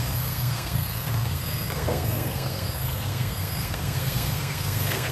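An insect chirping in short, even, high-pitched pulses, about three every two seconds, over a steady low hum.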